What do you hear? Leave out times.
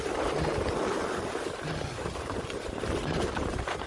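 Skis sliding and scraping on packed snow.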